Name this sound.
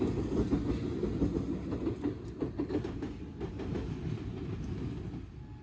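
locomotive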